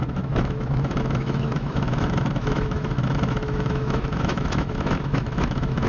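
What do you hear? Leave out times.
SANY hydraulic excavator's diesel engine running steadily under light load while the bucket works the loose soil of a dirt road, with frequent faint clicks over the engine hum.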